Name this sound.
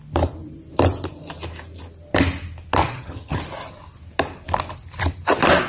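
thunks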